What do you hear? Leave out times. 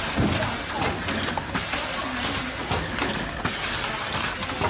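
Toothpaste cartoning machine running.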